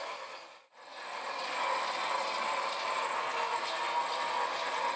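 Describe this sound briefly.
HO-scale model freight train rolling along the track: a steady clatter of many small wheels on the rails.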